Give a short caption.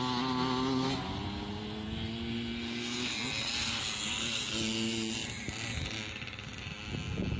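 Suzuki RM85's single-cylinder two-stroke engine under way, its pitch climbing and dropping again and again as the throttle is opened and rolled off through the gears.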